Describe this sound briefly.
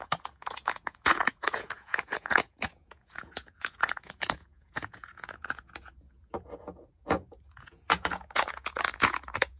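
Stiff plastic ink-cartridge packaging being handled and pried apart.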